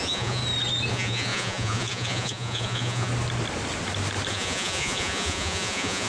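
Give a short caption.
Small songbirds calling in foliage: short high chirps and quick hooked whistled notes, irregular and scattered, with occasional sharp clicks.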